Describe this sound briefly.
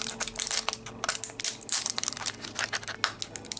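Plastic wrapper on a heart-shaped Squishy Pops blind toy case crinkling and tearing as fingers peel it open, in quick irregular crackles.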